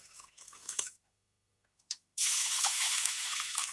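Water poured from a plastic jug onto raw red rice and lentils in bowls to soak them. A faint trickle in the first second, then a short dead gap, then a steady splashing pour for the last second and a half.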